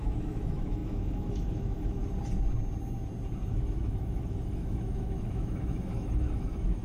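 Steady low cabin rumble of an Airbus A330 taxiing, heard from inside the passenger cabin, with a brief louder bump about two and a half seconds in.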